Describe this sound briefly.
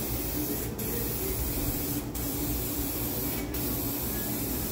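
Aerosol can of 2K high-temp ceramic engine paint hissing as gloss black is sprayed onto an engine block, in long bursts with short breaks between passes.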